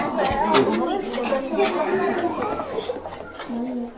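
A group of children chattering and laughing together, many voices overlapping.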